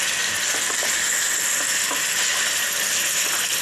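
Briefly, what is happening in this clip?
Chicken pieces sizzling as they sauté in an aluminium pot, stirred with a wooden spatula. A steady hiss, with sharp knocks now and then as the spatula hits the pot.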